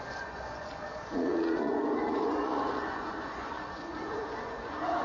Weird sounds and a scream: School film show
Standing outside the school hall where a film is being shown
Berlin, Germany, 1 November, 17:21